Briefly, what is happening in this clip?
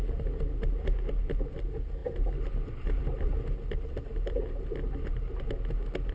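Steady wind rumble on the microphone and water sloshing against a small boat's hull in a moderate chop.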